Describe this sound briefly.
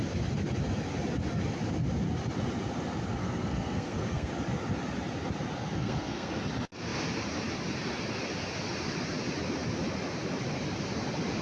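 Ocean surf breaking and washing up on a sandy beach, a steady rushing noise.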